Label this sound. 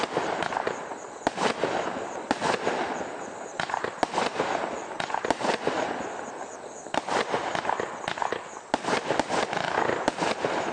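firework cake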